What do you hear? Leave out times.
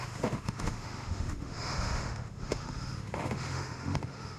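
Dirt bike engine running at low revs, with scattered scrapes, crackles and sharp knocks over it.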